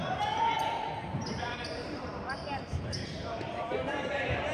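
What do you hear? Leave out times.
Basketball bouncing on a hardwood gym floor and sneakers squeaking during play, under the voices of spectators and players, all echoing in a large gym.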